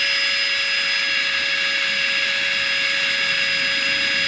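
Small battery-powered electric air pump inflating a sleeping mat: the motor spins up with a rising whine, then runs at a steady high pitch with a rushing hiss, and cuts off suddenly at the end.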